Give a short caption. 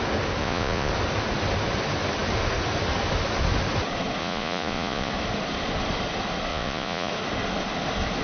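Steady rushing of a mountain stream and small waterfall.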